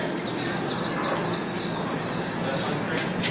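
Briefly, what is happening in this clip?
Chicks peeping in a fast, continuous run of short high notes, with hens clucking now and then.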